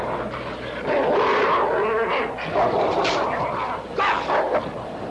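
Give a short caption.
Wolves snarling and yelping in a fight, in loud irregular bursts.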